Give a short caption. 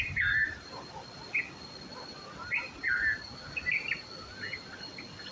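Red-vented bulbuls chirping: short, sharp calls given in irregular bursts, over a faint steady high-pitched whine.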